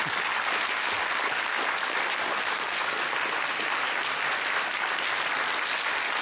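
Large audience applauding steadily, a dense, even clatter of many hands clapping.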